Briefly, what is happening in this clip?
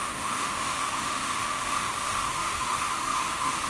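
Jonsen Sander SD300-WJS+3D wet deburring machine running, its planetary disk brush heads spinning over the parts on the magnetic conveyor.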